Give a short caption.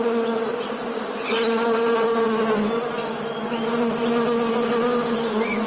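Bee buzzing.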